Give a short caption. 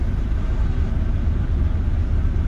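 City bus heard from inside the passenger cabin while driving.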